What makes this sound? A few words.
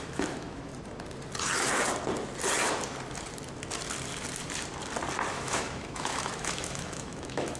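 envelope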